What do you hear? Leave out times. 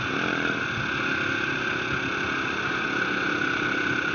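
Dirt bike engine running steadily on the move, heard close up from the handlebars with wind and road noise.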